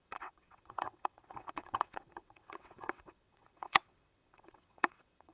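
Fingers handling a small cardboard product box: a busy run of scratchy rubbing and light taps, then a few separate sharp clicks, the sharpest about four seconds in.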